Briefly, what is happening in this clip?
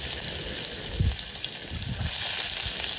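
Chopped onions sizzling as they fry in a steel pot on a small camping gas stove, with clicks and taps of stirring.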